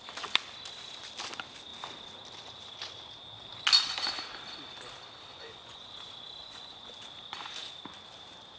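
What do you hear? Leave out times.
Woodland ambience with insects trilling steadily on one high pitch, broken by a few short, sharp clatters.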